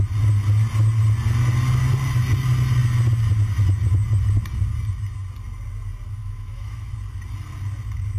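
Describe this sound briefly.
Car driving, heard from a camera under the body beside a front wheel.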